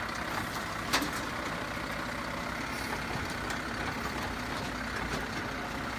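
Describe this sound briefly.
Automated side-loader garbage truck running as its hydraulic arm lifts a wheeled recycling cart and dumps it into the hopper.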